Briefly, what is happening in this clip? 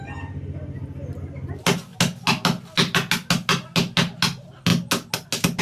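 Hand hammer repeatedly striking a porous rock wrapped in a cloth on a tiled floor, breaking it into small pieces.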